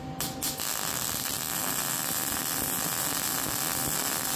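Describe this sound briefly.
MIG welder arc crackling with a steady sizzle, the "bacon" sound of a well-set short-circuit arc, as beads are laid on a steel tube frame. The arc runs in several beads with brief stops.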